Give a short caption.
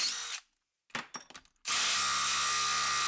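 DeWalt cordless impact driver hammering as it backs a long lag bolt out of a wood stump, with a high whine over the rapid impacts.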